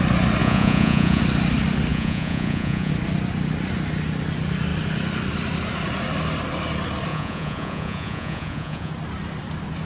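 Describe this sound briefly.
A motorbike engine running as it passes on the road.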